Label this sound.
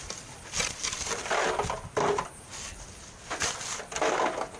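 shovel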